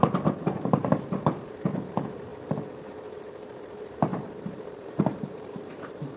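Knocks of a wooden handle tapping a freshly laid cement floor tile to bed it into the wet mortar. A quick run of taps comes first, then a few single taps spaced out.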